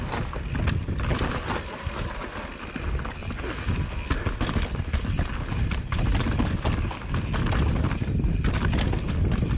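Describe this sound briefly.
Mountain bike riding down a rooty dirt trail: continuous tyre rumble over dirt, roots and rock with a dense run of knocks and rattles from the bike.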